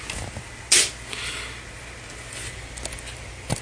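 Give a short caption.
Laptop keyboard keys being typed.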